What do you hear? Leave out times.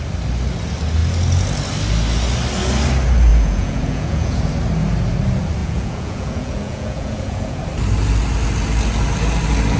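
Street traffic on a wet road: vehicle engines running and tyres hissing on the wet pavement.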